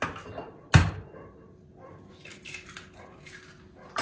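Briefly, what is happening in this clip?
Kitchenware being handled: dishes and utensils clatter.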